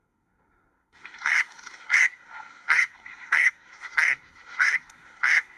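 A duck quacking in a steady series: seven loud, harsh quacks about two-thirds of a second apart, starting about one and a half seconds in.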